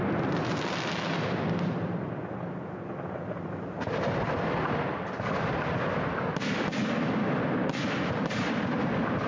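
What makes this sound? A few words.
fireworks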